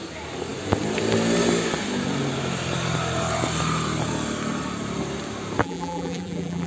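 Motor scooter engine revving up about a second in, then running steadily at a low pitch.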